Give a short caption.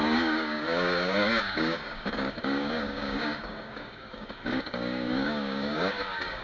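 Dirt bike engine revving hard over and over, its pitch climbing as the throttle opens and falling back between, while the bike is ridden over rough trail. Sharp knocks from the bumpy ground come through now and then.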